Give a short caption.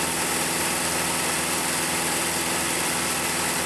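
Home-movie film projector running: a steady mechanical whirr with an even hum that does not change.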